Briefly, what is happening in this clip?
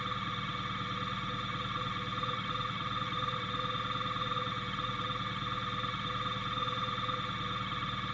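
Motorcycle engine idling steadily while the bike stands still, with a constant high whine over a low hum.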